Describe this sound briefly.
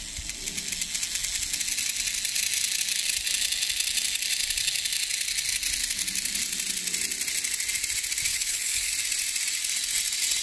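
Small DIY RC gearbox driven by a brushless motor salvaged from a DVD drive, running at speed: a steady high gear whir made of fast, fine clicking.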